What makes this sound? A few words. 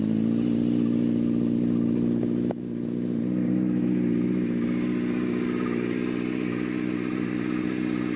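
motorcycle exhaust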